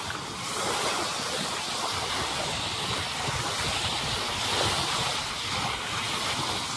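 Small sea waves breaking and washing up a sandy shore in a continuous, gently swelling wash, with wind buffeting the microphone.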